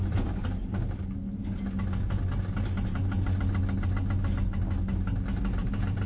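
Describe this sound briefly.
Excavator-mounted hydraulic rock breaker hammering rock in rapid continuous blows over the excavator's steady diesel engine hum, heard from inside the cab.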